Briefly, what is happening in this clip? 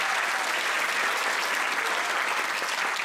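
Applause from a crowd of many people.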